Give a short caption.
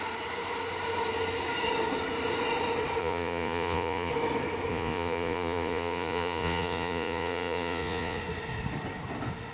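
E257 series 500 electric multiple unit passing close by. A steady whine with overtones rides over the rumble of wheels on rail.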